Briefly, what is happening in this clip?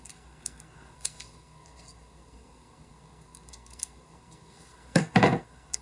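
Scissors snipping through a paper sticker sheet.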